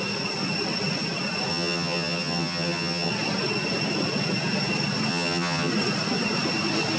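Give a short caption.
Steady outdoor drone: a continuous high-pitched whine over an even hiss, unchanging throughout.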